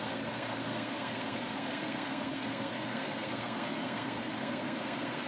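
Steady hubbub of a large crowd of spectators, with no single voice or event standing out.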